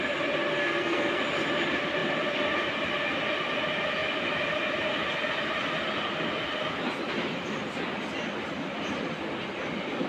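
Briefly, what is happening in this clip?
Inside an 81-541.2 metro car running through a tunnel: a steady loud rumble of wheels on rails, overlaid by a whine of several tones from the traction drive.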